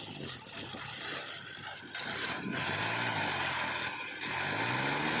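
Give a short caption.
Powertrac 434 DS tractor's diesel engine working under load as it tows a trolley heaped with mud forward over soft dug ground.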